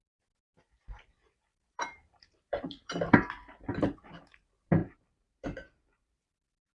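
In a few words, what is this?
chewing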